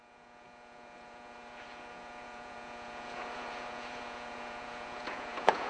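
A steady electrical hum made of several fixed tones, fading in from silence. A single sharp click comes near the end.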